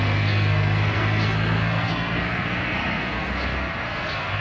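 Airbus A320 jet engines idling: a steady low hum over a broad rush.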